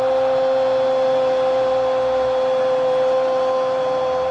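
A Spanish-language football commentator's long goal call, a single shouted "gooool" held on one steady pitch for several seconds to celebrate a goal.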